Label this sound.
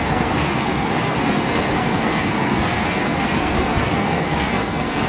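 apron making machine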